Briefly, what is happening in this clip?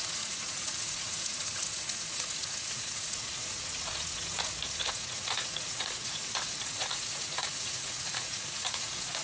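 Oil sizzling in a nonstick wok as sliced radishes, garlic, chilli and cherry tomatoes fry, with a wooden spatula stirring and scraping through them in many small clicks.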